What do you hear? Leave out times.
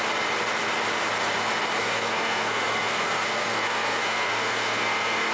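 Single-engine Cessna floatplane heard from inside the cockpit in flight on the landing approach: the engine and propeller run steadily under a constant hiss of rushing air.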